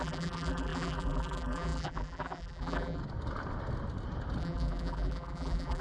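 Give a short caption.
Mountain bike riding fast down a dirt trail: heavy wind buffeting the bike-mounted camera's microphone over the rolling of knobby tyres on packed dirt.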